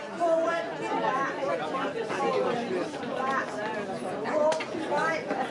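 Many people chattering at once in a large hall, overlapping voices with no one voice standing out.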